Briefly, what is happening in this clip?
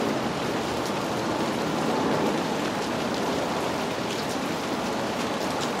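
Steady rain falling, with a few scattered drops ticking close by.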